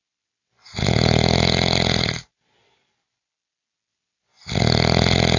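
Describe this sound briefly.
A person snoring steadily.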